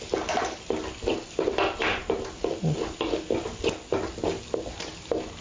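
Sausages sizzling in oil in an aluminium wok, with a wooden spatula scraping and stirring against the pan in quick repeated strokes.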